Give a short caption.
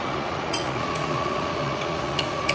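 A steady mechanical hum with a held tone.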